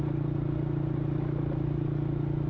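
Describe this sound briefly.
Motorcycle engine running at steady, unchanging revs, with a few brief sharp noises over it.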